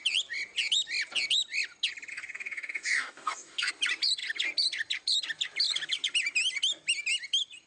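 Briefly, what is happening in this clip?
Several songbirds singing at once: a dense, overlapping chorus of whistled phrases and rapid chirps.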